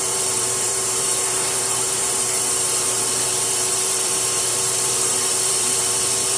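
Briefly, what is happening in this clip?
MFJ-4275MV power supply running, giving a steady high-pitched hiss and whine over a faint hum, growing a little louder as its output voltage is turned up.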